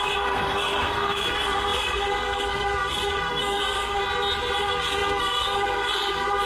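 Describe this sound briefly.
Many car horns honking together in a dense, overlapping din that does not let up, over a low rumble of traffic: a honking protest in jammed traffic.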